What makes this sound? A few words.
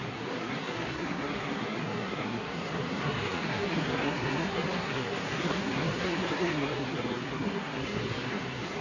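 ocean waves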